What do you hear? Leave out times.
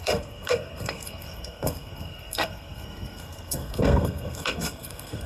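Kitchen utensil stirring and scraping in a pan of coconut-milk vegetable stew: irregular scrapes and clicks, with a few louder knocks against the pan.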